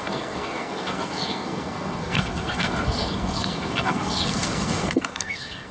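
Cocker spaniel puppy panting and whimpering faintly, with small birds chirping in the background. A few short sharp sounds come near the end.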